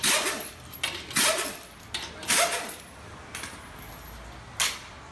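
Three short, loud bursts from a pneumatic tool about a second apart, then a single sharp click near the end.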